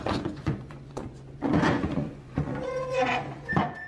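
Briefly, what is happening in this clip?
A series of knocks and clatters over a low steady hum as things are handled in a freezer.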